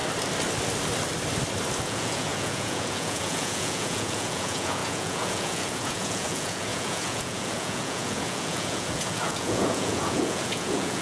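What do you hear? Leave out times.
Steady rain hissing down during a thunderstorm.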